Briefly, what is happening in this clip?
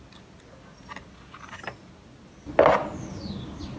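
Small metal washers clicking and clinking faintly as they are picked through by hand.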